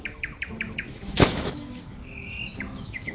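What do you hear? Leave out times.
Small birds chirping in quick short calls, again and again, with two sharp knocks.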